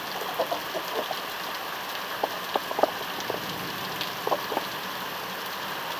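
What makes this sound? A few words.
rain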